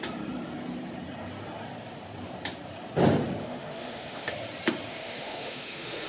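Ceramic floor tiles being pressed and shifted by hand on a wet mortar bed: scattered light clicks of tile edges knocking together and a louder thump about halfway through, over a steady background noise, with a thin hiss in the second half.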